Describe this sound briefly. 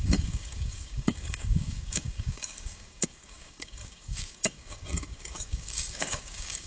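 A machete-like blade chopping into dry soil and roots around a shrub's root ball. The strikes are sharp and irregular, about a dozen of them, with low rumbling between.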